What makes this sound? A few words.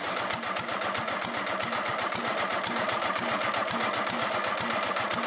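diesel engine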